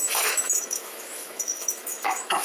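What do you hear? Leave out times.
Metal collar tags jingling as dogs move about.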